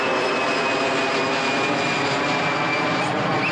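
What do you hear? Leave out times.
A jet aircraft passing low overhead.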